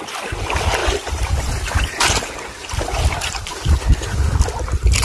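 Wind buffeting the microphone and water lapping against a small wooden boat's hull at sea. A short sharp sound comes about two seconds in, and another near the end.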